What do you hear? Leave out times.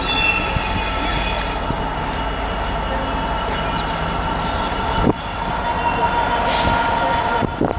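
DB Cargo Class 66 diesel locomotive, with its EMD two-stroke V12 engine, hauling tank wagons and drawing closer, the engine and wheels growing steadily louder, with steady high tones over the rumble.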